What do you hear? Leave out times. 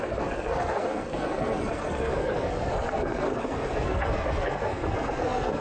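Mountain bike rolling fast over rough, partly snow-covered dirt singletrack, heard from a handlebar-mounted camera: a steady rumble of tyres with constant rattling and small knocks from the bike and mount, and wind on the microphone.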